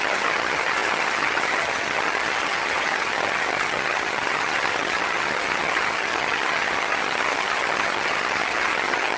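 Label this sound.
crowd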